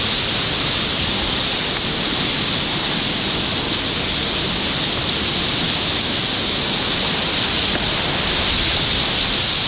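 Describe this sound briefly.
Whitewater rapids rushing loud and steady, close to the water.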